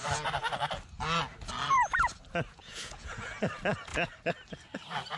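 Domestic geese honking, a string of calls one after another, some gliding up and down in pitch.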